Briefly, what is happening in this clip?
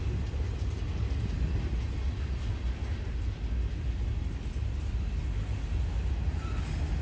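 Freight train's covered hopper cars rolling past at close range.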